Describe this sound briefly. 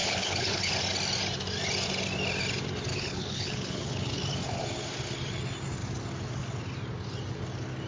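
Electric 1/10-scale RC desert buggy driving on loose dirt, its motor whining up and down in pitch with the throttle. The tyres throw up dirt.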